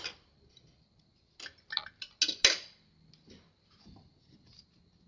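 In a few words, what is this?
laptop case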